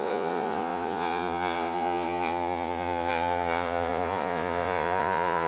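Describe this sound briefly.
Model Class 59 diesel locomotive's DCC sound decoder playing a recorded EMD two-stroke diesel engine through the model's small onboard speaker as the loco runs.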